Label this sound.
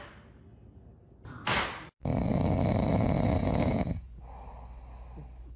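dog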